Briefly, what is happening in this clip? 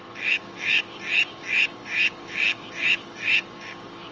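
Male harlequin poison dart frog (Oophaga histrionica, Bahia Solano) calling in courtship.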